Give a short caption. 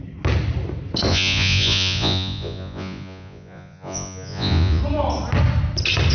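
Basketballs bouncing on a hard gym court.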